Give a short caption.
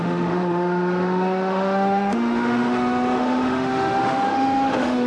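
Onboard sound of the turbocharged Honda K-series engine in an S2000 race car under race load.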